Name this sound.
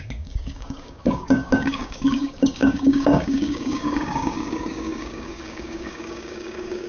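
liquid pouring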